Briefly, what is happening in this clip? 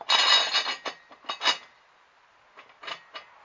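Metal clicks and clinks of a wheelbarrow wheel's steel hub and axle parts being fitted together by hand on a welded steel scooter frame.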